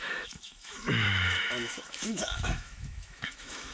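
A man's short vocal sound about a second in, followed by a few fainter voice fragments and soft low thumps.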